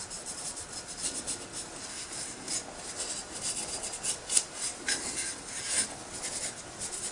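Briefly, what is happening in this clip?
Cloth rubbing over a wooden saw handle: a faint, dry swishing in many short strokes.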